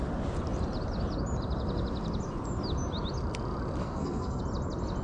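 Steady low outdoor rumble with small birds chirping and trilling over it: a quick run of about eight notes around the middle, and another rapid trill of about ten notes near the end.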